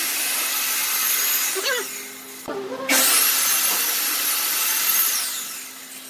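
A power tool's motor runs in two bursts of about two to three seconds each, with a high whine. Each burst comes up to speed quickly and winds down at its end, over a steady low hum.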